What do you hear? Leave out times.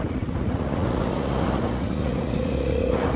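Beta 500 RR-S single-cylinder four-stroke dual-sport motorcycle running under way, its revs rising and falling again and again as the throttle is rolled on and eased off. Scattered sharp clicks and rattles are heard over the engine.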